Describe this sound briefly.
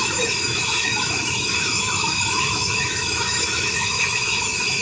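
Heavy rain pouring down steadily, a constant hiss of the downpour falling on the street and parked cars.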